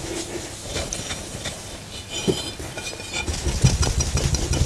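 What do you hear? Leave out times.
A cotton cloth rubbing and buffing metal polish off a polished alloy engine cover from a Royal Enfield Classic 350 by hand: soft, rapid scrubbing with small clicks as the part is handled.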